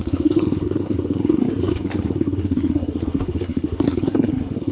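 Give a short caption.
Suzuki DR-Z dirt bike's single-cylinder four-stroke engine running at low, steady revs while riding over rough ground, with scattered knocks and rattles.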